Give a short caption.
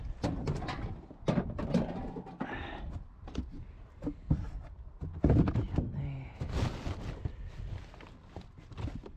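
Rubbish being rummaged through by hand in a dumpster: plastic garbage bags and cardboard rustling and shifting, with irregular thunks and clatters as items are moved.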